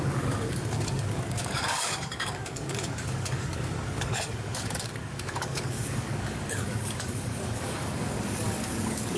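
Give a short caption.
Steady street traffic noise with voices in the background, and scattered clinks of a ladle against the pot and cups as soup is served.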